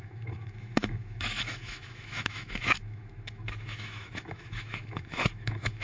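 1999 Subaru Forester's flat-four engine running steadily as the car drives through deep snow, with scattered sharp knocks and rattles. About one and a half seconds in there is a stretch of louder scraping, rushing noise that lasts about a second and a half.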